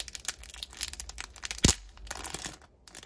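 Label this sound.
packaging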